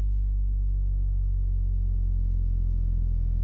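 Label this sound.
subwoofer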